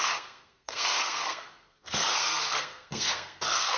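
Steel trowel scraping across a thin, fresh coat of architectural concrete plaster on a wall board, pre-smoothing it in about five strokes under a second each.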